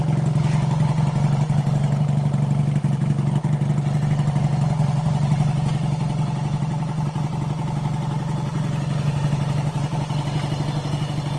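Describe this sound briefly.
Yamaha XS650 air-cooled parallel-twin motorcycle engine running steadily at idle after a rebuild.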